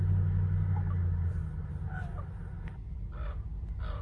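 Low vehicle engine rumble fading away over the first second and a half. Then, from about three and a half seconds in, a few short, faint caws of a raven.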